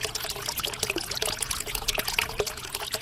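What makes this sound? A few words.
pouring water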